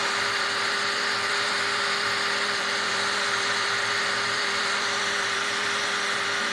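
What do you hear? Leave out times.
CNC engraving and milling machine's high-speed spindle running with a fine engraving bit cutting letters into a wood board: a steady machine whine over a continuous hiss of cutting.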